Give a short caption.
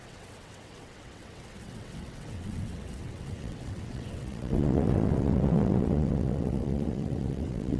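Heavy rain falling steadily.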